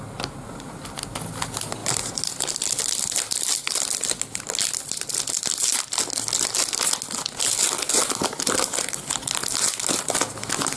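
Foil trading card pack wrapper being crinkled and torn open: a dense run of fine crackles that starts about a second in and stops just before the end.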